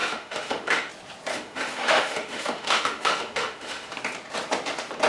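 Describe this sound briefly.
A deck of oracle cards shuffled overhand by hand.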